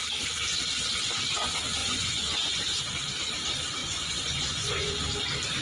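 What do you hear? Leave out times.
Chopped onion and green chillies sizzling in hot oil in a pressure cooker: a steady hiss with a few sharp crackles, slowly dying down as the fresh onion cools the oil.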